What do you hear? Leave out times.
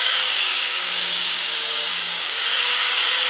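Angle grinder cutting through 16-gauge hot-rolled steel sheet: a steady high whine over a harsh grinding hiss.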